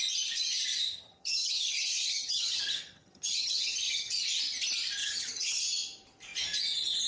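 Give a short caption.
A group of lovebirds chattering and squawking.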